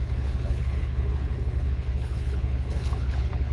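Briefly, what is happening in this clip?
2012 Ford F-150's 5.0-litre V8 idling steadily, heard from inside the cab as a constant low hum.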